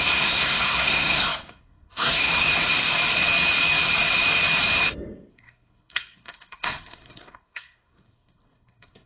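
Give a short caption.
Countertop food processor running in pulses, puréeing a jerk chicken marinade of onion, ginger, jalapeño and soy sauce: two short bursts.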